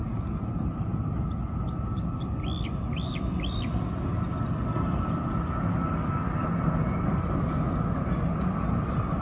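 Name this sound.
bird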